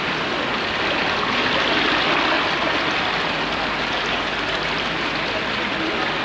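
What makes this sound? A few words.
running water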